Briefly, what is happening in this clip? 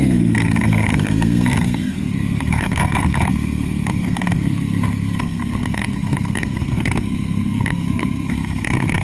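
Motorcycle engine running on the move.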